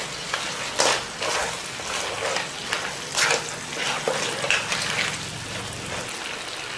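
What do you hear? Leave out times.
Crab pieces being stir-fried in sauce in a nonstick wok, tossed with a wooden spatula and tongs.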